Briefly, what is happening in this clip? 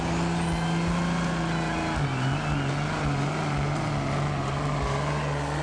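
Dodge Cummins inline-six turbodiesel pickup engine running at full throttle under heavy load while pulling a weight-transfer sled, a loud steady drone.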